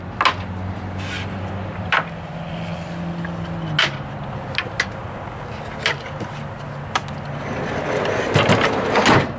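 Plywood panels of a small camping trailer's slide-out storage tray being pushed and slid into place, with scattered light knocks and clicks. Near the end come two louder knocks as the trailer's rear storage hatch door is shut.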